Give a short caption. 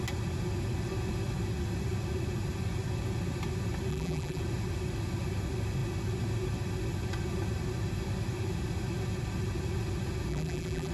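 Steady low rumble of an airliner's engines and rushing air, heard inside the passenger cabin during the climb after takeoff.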